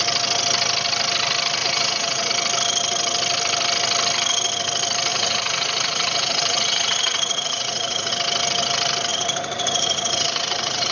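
Milling machine end mill cutting a helical flute into clear acrylic rod at full depth: a steady machine hum with a higher whine that comes and goes.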